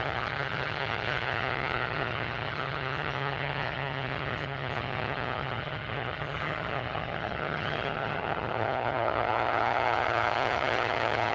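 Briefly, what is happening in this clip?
F-15 fighter jets taking off on afterburner.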